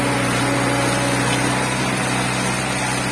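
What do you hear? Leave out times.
Diesel engine of a tracked excavator running steadily under load while it digs.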